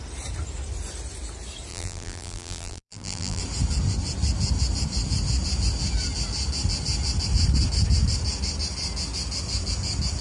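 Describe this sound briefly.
Crickets chirping: a high-pitched trill pulsing at a rapid, even rhythm.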